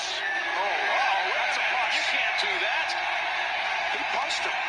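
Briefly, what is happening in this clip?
Televised NFL game playing back through a device speaker: steady stadium crowd noise with a male commentator talking over it.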